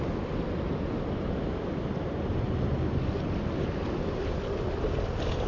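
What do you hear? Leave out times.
Wind buffeting the microphone over small waves washing against jetty rocks: a steady rushing noise.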